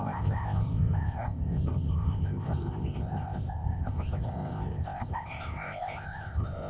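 Several gamefowl roosters crowing over one another, long held calls at different pitches overlapping throughout, over a steady low rumble.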